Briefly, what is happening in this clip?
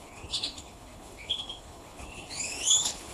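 Caged Eurasian bullfinches calling.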